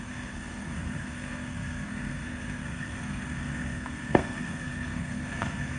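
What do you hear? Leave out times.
Steady low background hum with a few sharp taps and clicks of fingers handling a cardboard box.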